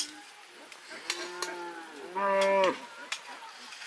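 Cattle mooing, several drawn-out moos in a row, the loudest and fullest about two and a half seconds in.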